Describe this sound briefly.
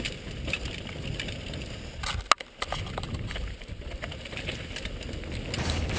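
Wind rush and tyre-and-frame rumble on a helmet-mounted camera during a fast mountain bike descent on a dirt trail.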